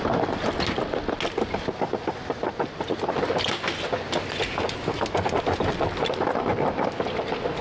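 BMX bike ridden on stone paving and a stone ledge: a dense, irregular clatter of clicks and rattles from the tyres, chain and frame, with several sharper knocks as the wheels hit the ledge.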